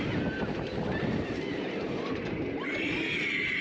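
Tigris roller coaster ride heard from the front row: wind rushing over the on-ride microphone as the train runs on the track, with riders screaming. Short shrieks come early on, and a long high scream starts about three seconds in.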